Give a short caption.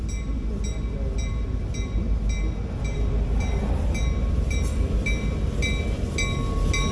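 Reading & Northern EMD GP38-2 diesel locomotive, a 16-cylinder two-stroke, passing close by at the head of a passenger train.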